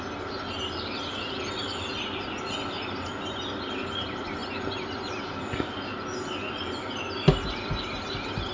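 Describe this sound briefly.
Birds chirping continually in the background over a steady low hum, with a few soft taps as hands pat and press dough balls flat on a silicone mat.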